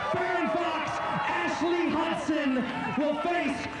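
A man's voice speaking, with no sound other than speech standing out.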